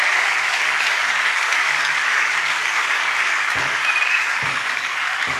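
A large audience applauding steadily; the dense clapping holds an even level throughout.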